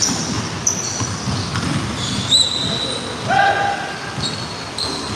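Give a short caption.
Basketball bouncing and dribbling on a hardwood gym floor during a pickup game, with many short high-pitched sneaker squeaks and players' voices, echoing in a large gym.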